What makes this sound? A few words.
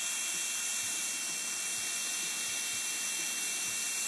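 dental laser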